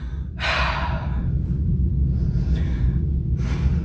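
A woman breathing heavily and sighing with emotion: four deep breaths about a second apart, the first the loudest, over a faint steady low hum.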